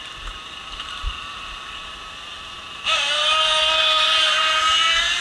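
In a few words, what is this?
engine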